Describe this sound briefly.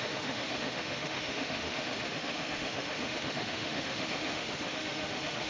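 FOXSEW FX5020H extra heavy duty programmable pattern sewing machine running, its needle stitching a pattern through thick webbing strap.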